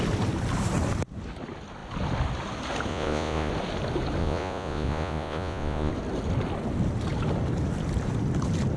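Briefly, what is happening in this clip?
Wind rumbling on the microphone over sea water rushing and splashing along a surfski's hull.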